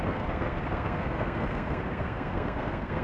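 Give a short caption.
Steady wind rush buffeting the microphone of a motorcycle-mounted camera at highway speed, with the low rumble of the motorcycle and road underneath.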